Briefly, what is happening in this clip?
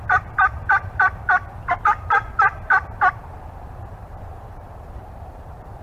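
Turkey yelping.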